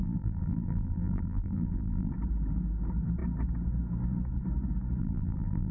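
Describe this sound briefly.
Side-by-side UTV engine running at a steady low speed, a continuous low drone, with scattered small knocks and rattles.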